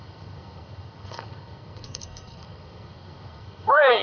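Small metal coin clinking: a faint click, then about two seconds in a quick run of clicks with a brief high metallic ring. Right at the end a loud voice-like sound starts, falling in pitch.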